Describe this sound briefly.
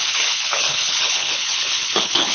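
Sliced onions sizzling in hot oil in a kadhai, a steady hiss, while a steel spoon stirs them.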